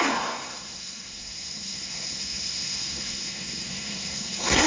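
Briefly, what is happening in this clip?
Pneumatic impact wrench loosening bolts on an engine's front cover.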